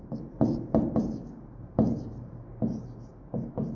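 Stylus writing on the glass face of an interactive whiteboard display: a string of about nine irregular sharp taps with brief strokes between them.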